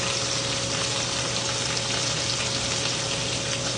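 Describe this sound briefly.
Marinated chicken pieces sizzling steadily in hot oil in a frying pan. They are still frying and not yet cooked through. A faint steady hum runs underneath.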